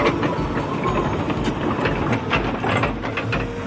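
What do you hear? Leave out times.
Komatsu PC200LC-6 crawler excavator on the move, its Cummins-built diesel engine running steadily while the steel track chains clank and rattle in irregular clicks and knocks.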